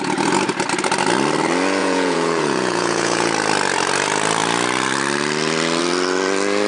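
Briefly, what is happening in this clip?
Sport motorcycle engine blipping, its note sagging as the bike pulls away from a standstill.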